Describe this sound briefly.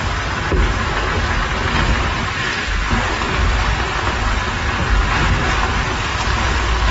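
Leftover fried rice with vegetables sizzling in a frying pan as it is stirred and turned with a spatula.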